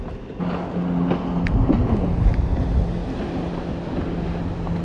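A boat motor starts a steady hum about half a second in, over low wind rumble on the microphone.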